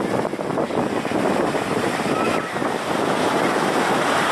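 Shore-break surf breaking and washing up the sand: a steady, continuous rush of whitewater.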